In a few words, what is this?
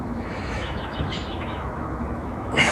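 breathing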